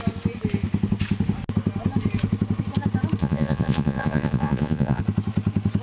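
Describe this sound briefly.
Small motorcycle engine running steadily with a rapid, even putter.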